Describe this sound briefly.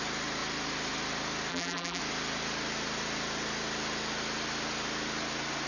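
Wood-Mizer LT15 band sawmill's gas engine running at cutting speed while the band blade saws through a log, the saw head pushed along by hand.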